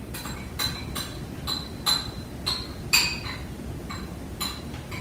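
A series of faint, light clicks with a slight ringing tone, about eleven at uneven intervals of roughly two a second; the loudest comes a little past two and a half seconds in.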